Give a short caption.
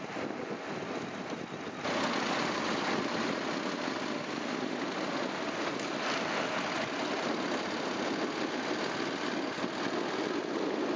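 Onboard sound of a Honda NC700X motorcycle riding at road speed: a steady rush of wind and road noise over the engine's drone.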